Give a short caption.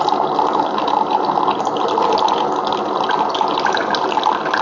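Single-serve coffee makers brewing: a stream of hot coffee pours and splashes into a glass mug over the machine's running pump.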